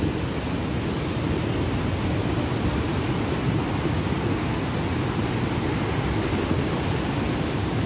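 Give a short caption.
Cold lahar, a fast flood of mud, sand and stones, rushing down a river channel: a steady, loud rushing noise heaviest in the low end, with no separate knocks from the stones.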